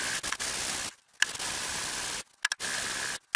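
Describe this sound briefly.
Wooden hand-plane body rubbed back and forth on sandpaper laid flat on a hard slab.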